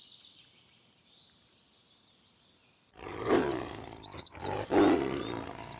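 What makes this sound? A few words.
geese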